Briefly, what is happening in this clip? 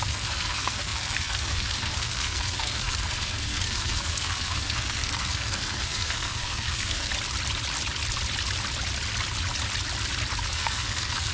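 Small cascade of water pouring steadily onto sand, a continuous splashing trickle with a low rumble beneath it.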